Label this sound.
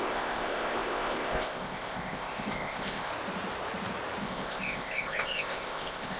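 insect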